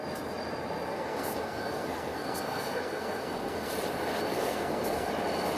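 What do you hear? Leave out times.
Diesel locomotive horn on a snow plow train.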